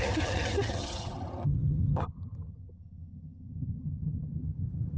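Water thrown up by a .50 BMG round fired into a shallow creek splashing back down as a loud hiss. About two seconds in, through a GoPro's waterproof housing underwater, a sharp, muffled thump as the armor-piercing incendiary tracer round strikes the water, followed by a low, muffled rumble of bubbles.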